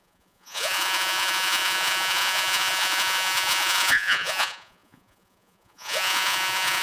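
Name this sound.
electric drill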